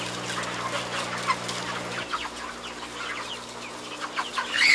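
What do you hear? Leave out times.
A flock of broiler chickens clucking and chirping.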